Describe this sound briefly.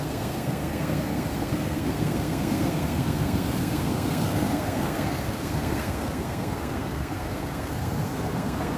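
Sea surf breaking and washing over shoreline rocks, a steady rush of water that swells a little now and then.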